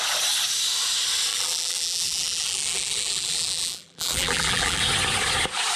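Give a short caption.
Plasma torch of a CNC plasma table cutting aluminium diamond plate.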